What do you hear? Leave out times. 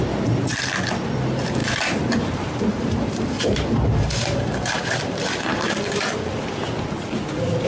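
Plastic cling film being peeled off containers and crumpled: faint, short crinkling rustles, several in a row.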